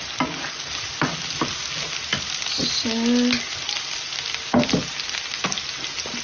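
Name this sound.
frying food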